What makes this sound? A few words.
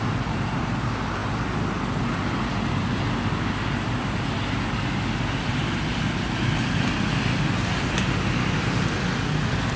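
rumble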